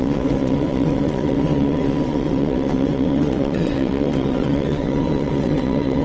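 Istanbul T1 tram heard from inside the car as it pulls away from a stop: a steady low rumble of the running gear and hum of the traction equipment, with a faint whine that rises about halfway through as it starts to gather speed.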